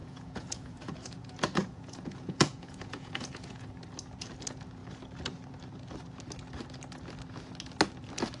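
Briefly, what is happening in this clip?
Hands working on plastic doll packaging.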